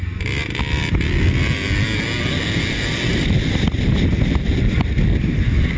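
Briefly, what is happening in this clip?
1983 Husqvarna TC 500 two-stroke single-cylinder motocross engine running hard as the bike is ridden, revving up and backing off repeatedly.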